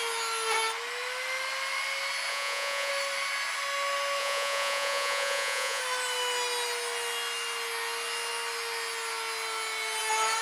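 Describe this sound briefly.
INGCO mini die grinder (rotary tool) running a small cut-off disc through a 5 mm iron nail: a steady high motor whine with a grinding hiss.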